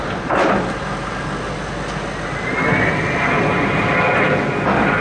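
Antonov An-178's twin turbofan engines heard in flight: a steady jet rumble with a high whine that rises in pitch about two seconds in, then holds. Short, louder bursts of noise cut in near the start and about four and a half seconds in.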